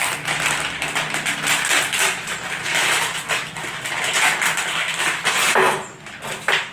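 Crinkling plastic bag dragged over a particleboard panel, scraping loose wood chips across it, then two sharp knocks of hardware on the board, the first the louder.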